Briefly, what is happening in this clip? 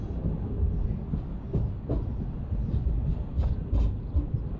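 Bernese Oberland Railway narrow-gauge train running through a station yard: a steady rumble with scattered clicks of wheels over rail joints and points.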